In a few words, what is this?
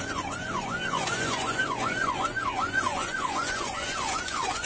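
siren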